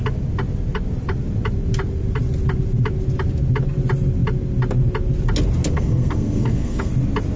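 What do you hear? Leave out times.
Vehicle engine and road noise heard from inside the cab, a steady low rumble while driving.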